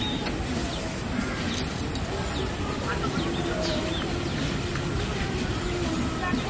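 Open-field ambience: a steady background hiss with scattered short bird chirps and faint, indistinct voices.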